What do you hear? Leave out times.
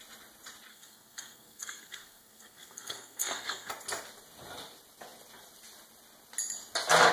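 Small metal hardware, lock nuts and washers, clicking and clinking as they are sorted out of a plastic parts bag, with the bag rustling.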